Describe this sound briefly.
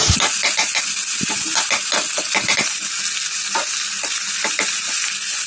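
Chopped onions frying in hot mustard oil, a steady sizzle, while a steel ladle scrapes and clicks against the metal pot as they are stirred.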